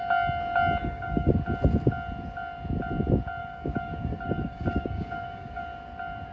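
Railway level-crossing warning bell ringing in an even repeating ding-ding pattern, about three strikes a second, over a low, irregular rumble that eases off about halfway through.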